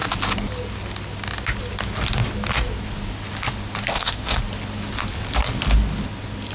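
Fingers pressing and smoothing small cork pieces and paper tape onto a spiral-bound paper journal page: scattered sharp clicks and crinkly paper rustles, with a busier cluster near the middle.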